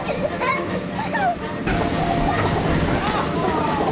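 Young children's voices calling out and squealing as they play, over the steady background noise of a large play hall. About two seconds in, the background changes to a louder low rumble.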